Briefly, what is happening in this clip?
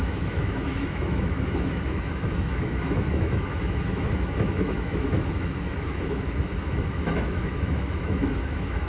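Passenger train running along the line: a steady rumble of wheels on rail.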